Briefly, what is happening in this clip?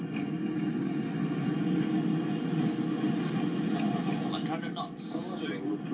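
Airliner cockpit noise during a night takeoff.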